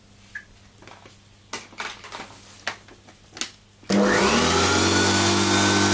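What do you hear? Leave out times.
Scattered clicks and knocks as the Hoover Turbopower 2 upright vacuum cleaner is handled.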